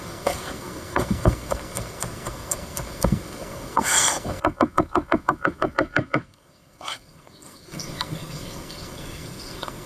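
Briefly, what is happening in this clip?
Scattered taps and knocks.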